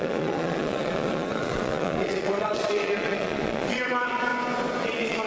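A man's voice over a public-address system, drawn out and echoing in a large hall.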